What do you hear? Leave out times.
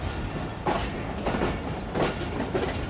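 Pakistan Railways Awam Express passenger coach running along the track: a steady rolling rumble with frequent, irregular wheel clacks over rail joints.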